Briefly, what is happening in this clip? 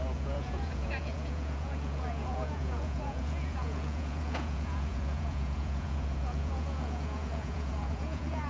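Tow truck's engine running steadily, a low even hum, with people talking in the background.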